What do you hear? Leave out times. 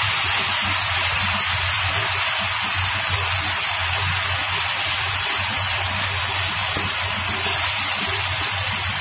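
Boiled taro greens and chickpeas sizzling in hot oil in a kadai, a steady hiss.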